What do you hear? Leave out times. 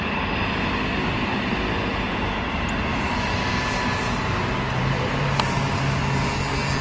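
Embraer Legacy 600's two rear-mounted Rolls-Royce AE 3007 turbofans running steadily at taxi power.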